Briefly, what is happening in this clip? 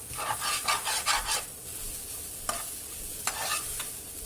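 A thoran of chopped greens and scrambled egg sizzling steadily in a metal frying pan.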